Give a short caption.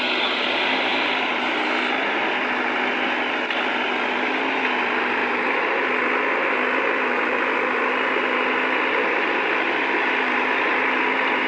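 Diesel engine of a JCB 3DX backhoe loader running steadily as the machine works.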